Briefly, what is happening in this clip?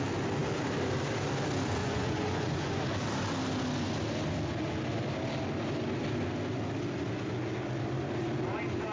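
IMCA Modified race cars' V8 engines running hard around a dirt oval, the pitch rising and falling as the cars go down the straights and through the turns. Voices are mixed in.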